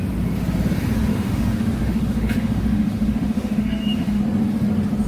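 A motor engine running steadily close by, a low even hum with a fast pulse, amid street traffic; a single sharp click about halfway through.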